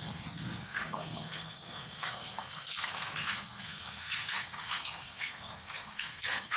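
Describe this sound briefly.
Steady high-pitched drone of insects, with a few sharp clicks scattered through it as a baby pig-tailed macaque's teeth work on the rim of a plastic basket.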